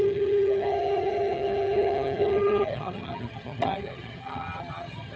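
Two long steady blown horn notes held together, the lower one sounding at once and a higher one joining about half a second in; both stop together about two and a half seconds in, leaving voices.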